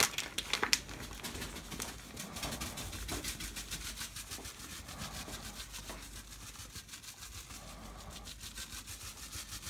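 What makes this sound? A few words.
seasoning packet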